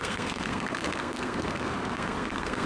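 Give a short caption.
Light rain pattering, with irregular taps and crackles of drops landing close by.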